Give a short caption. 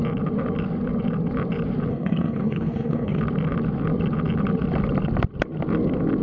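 Steady rumble of wind on the microphone and knobby mountain-bike tyre noise rolling on asphalt, heard from a handlebar-mounted camera, with a few sharp knocks as the bike jolts over bumps.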